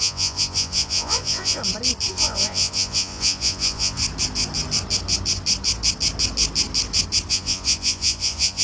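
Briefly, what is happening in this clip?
Cicada singing close up on a pine trunk.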